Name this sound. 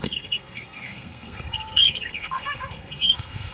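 camel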